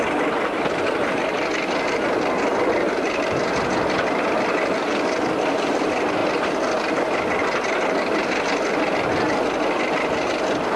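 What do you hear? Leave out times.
Passenger train running along the line, its wheels clattering over the rails with a steady rumble.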